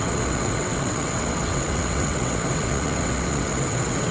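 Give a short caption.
Steady high-pitched trill of insects such as crickets, over a faint, uneven low rumble from a Boeing 787-10 airliner passing high overhead.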